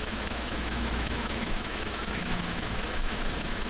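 Computer mouse clicked rapidly and steadily, about five clicks a second, placing stitch points one by one while digitizing an embroidery design.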